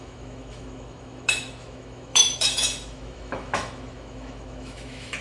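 Metal spoon and ceramic dishes clinking and knocking: several sharp clinks, the loudest group about two and a half to three seconds in, each with a short ring.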